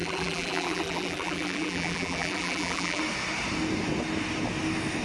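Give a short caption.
Electric train running at an elevated station.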